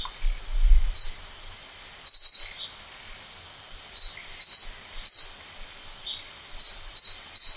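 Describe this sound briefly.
A small bird chirping.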